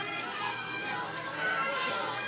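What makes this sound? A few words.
people shouting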